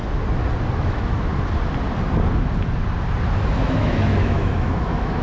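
City road traffic heard from a moving bicycle: a steady noisy rumble, heavy in the low end as wind hits the microphone, with cars going by, swelling slightly about three and a half seconds in.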